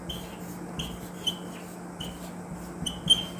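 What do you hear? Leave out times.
Marker pen squeaking on a whiteboard during handwriting: about eight short, high squeaks spread through, over a faint steady hum.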